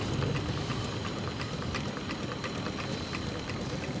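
Triple transferator Stirling (hot air) engine running steadily at about 140 rpm: a steady low rumble with a run of light, regular clicks.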